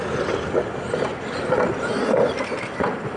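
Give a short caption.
Radio-controlled monster trucks racing down a dirt track over ramps, heard from a distance over steady outdoor noise.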